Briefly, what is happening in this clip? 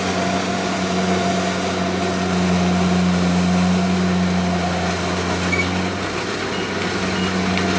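Combine harvester's engine running with a steady hum.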